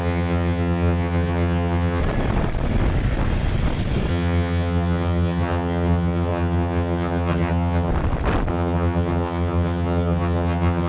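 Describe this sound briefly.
Kawasaki Ninja 650's parallel-twin engine running under way, mixed with loud wind rush and road noise on the microphone.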